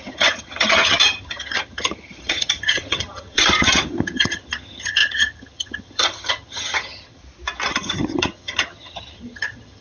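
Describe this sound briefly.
Toy kitchen cookware clattering as a child handles it: plastic pots, pans and dishes knocked and set down in a string of irregular clicks and clacks.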